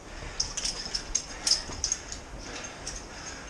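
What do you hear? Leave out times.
Someone scrambling over rocks and boulders: scattered clinks, knocks and scrapes of stone and gear.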